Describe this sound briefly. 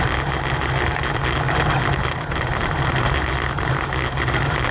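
Steady wind and road noise from a racing bicycle moving at race speed, rushing over the rider's camera microphone with a heavy low rumble.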